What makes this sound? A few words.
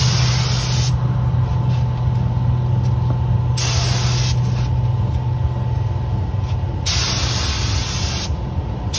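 spray gun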